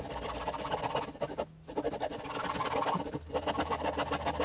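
A blade sawing back and forth through a motorcycle tyre's rubber and cord plies, a continuous rasping scrape broken by two brief pauses.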